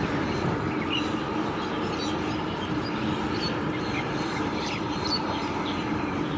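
Steady low drone and hum of a large cargo ship's engines passing close by, with small birds chirping here and there.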